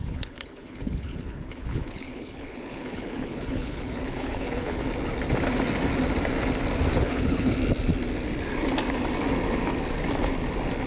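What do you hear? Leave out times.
Marin Mount Vision 8 full-suspension mountain bike rolling fast down a dirt singletrack.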